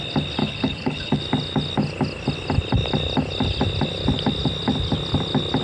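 Night insects trilling steadily at a high pitch. Over them comes a rapid, even clicking, about five a second, which stops near the end.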